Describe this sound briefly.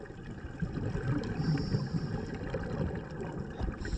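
Scuba diver breathing through a regulator underwater.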